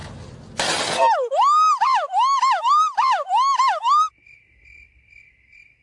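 Gibbon calling in a run of about seven loud rising-and-falling whoops. It comes after a short burst of hissing noise about a second in, and a faint steady high tone follows near the end.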